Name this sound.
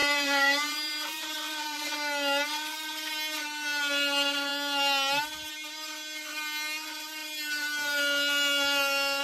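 oscillating multi-tool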